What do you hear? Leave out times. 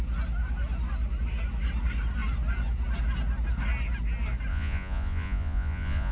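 A flock of Canada geese honking continuously as they fly over and come in to land, over a steady low rumble.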